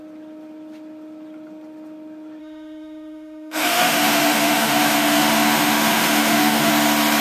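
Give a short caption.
Corded electric jigsaw running and cutting through a wood slab held in a bench vise.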